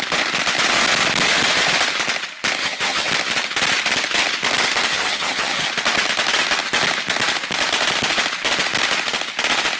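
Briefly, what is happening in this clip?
Consumer ground fireworks going off.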